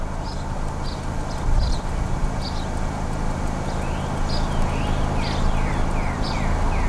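Engine and road noise of a slowly moving car, heard from inside it, with a bird chirping repeatedly outside. About halfway through, a quick series of sliding bird notes joins in.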